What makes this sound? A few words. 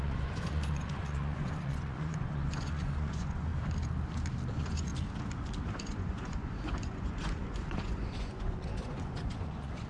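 footsteps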